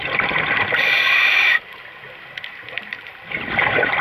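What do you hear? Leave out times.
Scuba diver breathing through a regulator underwater.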